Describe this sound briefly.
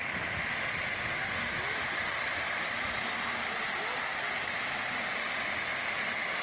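A large brush and vegetation fire burning close by: a steady, dense crackling that holds level throughout.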